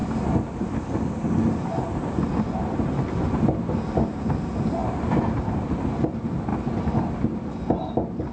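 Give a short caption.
Tobu Noda Line commuter train running at speed, heard from inside the car: a steady rumble of the wheels on the rails, with the clickety-clack of the wheels over rail joints.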